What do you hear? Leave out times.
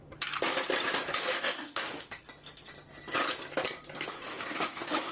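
Hard plastic pump parts (acetal impellers and housings, glass-filled plastic disks) clattering against one another and a stainless steel tray as they are handled and shuffled, in irregular bursts of clinks with a couple of short pauses. A faint steady hum runs underneath.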